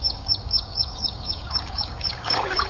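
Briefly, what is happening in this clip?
Shallow water splashing and sloshing in irregular bursts as hands and a plastic bucket move through it while someone wades, with two sharp clicks.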